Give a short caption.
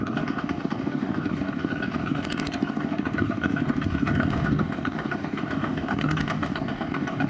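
Several single-cylinder diesel walking tractors (Kubota ZT155 type) chugging steadily as they drive in a line.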